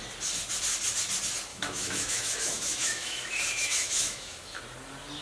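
Hand-sanding a dried sealer coat on a wooden drawer front with 400-grit sandpaper, in quick back-and-forth scratchy strokes that stop about four seconds in.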